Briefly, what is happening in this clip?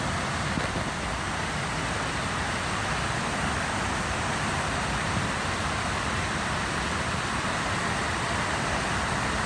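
Steady rush of a rocky rainforest stream, water running over and between boulders, with a few faint knocks along the way.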